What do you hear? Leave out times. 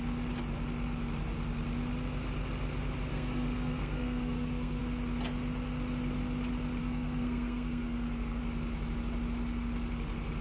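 JCB backhoe loader's diesel engine running steadily under hydraulic load while the backhoe digs, with a few short sharp knocks of stone and bucket.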